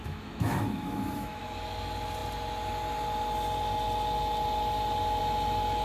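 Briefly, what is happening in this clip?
A small motor hums steadily with a few held tones over a light hiss.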